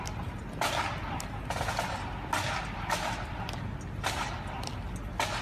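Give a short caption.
A marching parade column keeping step.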